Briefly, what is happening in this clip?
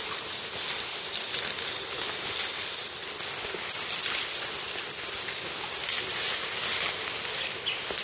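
Leaves and vines rustling with scattered light twig crackles as a young mountain gorilla climbs and swings in the vegetation, over a steady faint forest hiss.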